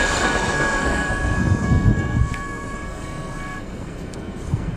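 Burlington Northern freight train rumbling away as its last cars clear the crossing, fading steadily, with a steady high ringing tone over it that stops about three and a half seconds in.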